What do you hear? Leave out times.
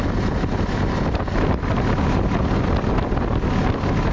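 Snowmobile engine running steadily under way, a low drone heard from the rider's seat, with wind noise on the microphone.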